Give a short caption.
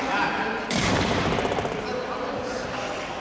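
Ice hockey practice in an indoor rink: three sharp knocks of pucks and sticks.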